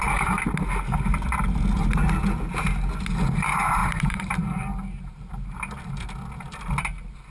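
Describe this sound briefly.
Water lapping and gurgling against the hull of a Laser 4000 sailing dinghy.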